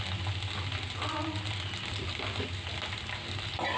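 Chopped onions and capsicum sizzling in hot mustard oil in a metal kadhai, with scattered sharp clicks; near the end a spatula begins stirring and scraping against the pan.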